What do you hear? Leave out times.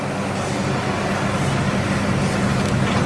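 Heavy-equipment diesel engines running steadily under load.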